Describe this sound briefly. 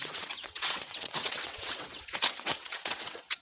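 Footsteps crunching and rustling through dry leaves on open ground, an irregular run of short crackles.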